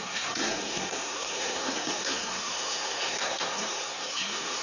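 A screwdriver and small metal parts clicking against a steel desktop computer case as screws and cards are worked on. There is one sharp click about half a second in, then a few lighter clicks.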